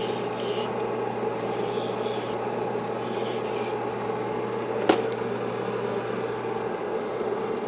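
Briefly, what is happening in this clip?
Sunnen honing machine running with a steady motor hum, while its honing stones are hand-dressed to break their edges, giving short rasping scrapes.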